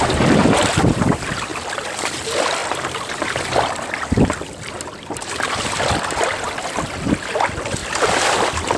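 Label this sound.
waves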